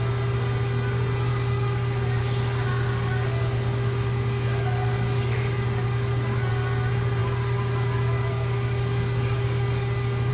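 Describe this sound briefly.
Medical linear accelerator running during a whole-brain radiation treatment.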